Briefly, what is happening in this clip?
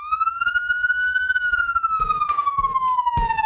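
A siren wailing: its pitch rises quickly.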